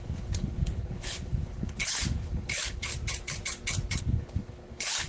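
Cordless impact wrench with a socket fitted, triggered in short bursts: a few separate blips, a quick run of about six a second, then two stronger bursts near the end, over a low steady background hum.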